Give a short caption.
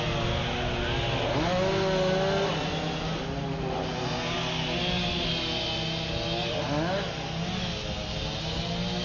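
Chainsaw engine running, its pitch rising and falling over and over as the throttle and load change.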